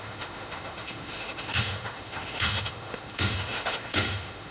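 A large knife chopping a skinned goat leg on a wooden stump block: five hard, sharp chops, about one every 0.8 seconds, starting about two seconds in.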